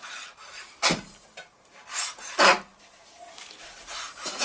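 Kitchen knife slicing raw beef into strips on a bamboo cutting board: about four slicing strokes, the blade striking the wood, the loudest a little past halfway.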